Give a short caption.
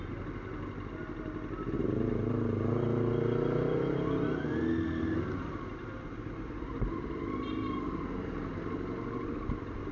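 Motorcycle engines running as sport bikes ride together in traffic, their pitch rising and falling several times with throttle and gear changes, over steady road and wind noise. A few sharp knocks are scattered through.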